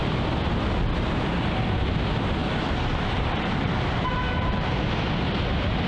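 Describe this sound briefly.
Steady, unbroken outdoor noise of ocean surf mixed with road traffic.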